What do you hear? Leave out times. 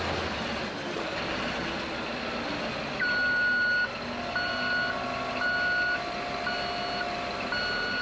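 Diesel engines of a Cat D11 bulldozer and an articulated dump truck working hard under load during a tow recovery.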